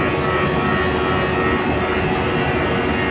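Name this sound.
industrial machinery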